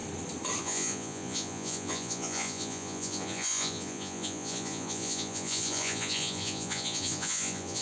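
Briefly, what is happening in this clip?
Tempering spices (mustard seeds, toor dal, fenugreek) frying in gingelly oil in a kadai: irregular sharp pops and clicks over a steady sizzle as the mustard seeds splutter, with a metal spoon clinking and scraping against the pan as it is stirred.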